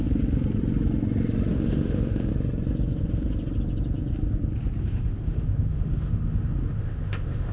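Street traffic, with a motor vehicle's engine running close by and loudest about a second in. A few short sharp clicks come near the end.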